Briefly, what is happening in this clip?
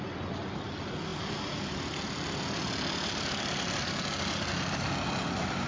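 Street traffic with two close pass-bys.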